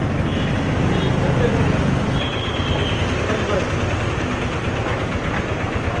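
Busy street traffic noise with people's voices mixed in. A short high tone sounds about two seconds in.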